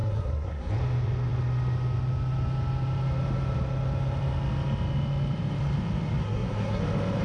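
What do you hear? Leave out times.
A vehicle's engine running under way.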